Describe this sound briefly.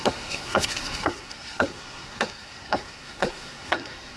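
Small hatchet chopping a wooden spoon blank held against a chopping stump.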